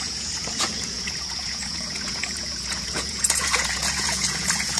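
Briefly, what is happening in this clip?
Shallow creek trickling over stones, a steady high hiss throughout. A few short clusters of scuffs and knocks break in.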